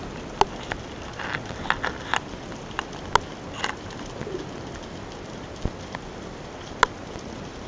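Scattered sharp clicks heard underwater, single and irregular, over a low steady hiss. The loudest come about half a second in, near the middle and near the end.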